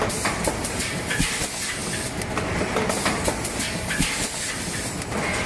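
Yawei YW-L4S four-cavity PET blow moulding machine running: irregular clacks and knocks from the preform transfer and grippers over a hiss of compressed air.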